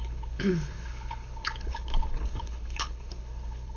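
Close-miked mouth sounds of a person chewing and swallowing while sipping iced soda from a glass mason jar, with a short falling hum near the start and a few sharp clicks, the loudest about two seconds in.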